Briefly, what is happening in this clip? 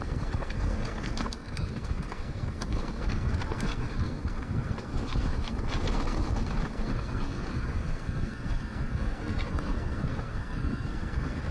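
Wind buffeting a helmet-mounted action camera's microphone while riding an electric mountain bike on a trail, with scattered clicks and rattles from the bike and tyres over the ground.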